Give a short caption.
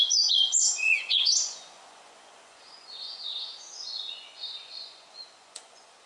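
Male European pied flycatcher singing.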